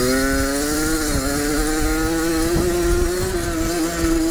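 Yamaha DT 50 dirt bike's two-stroke engine under way on the throttle. Its pitch dips right at the start, climbs for about a second and a half, then holds steady at high revs.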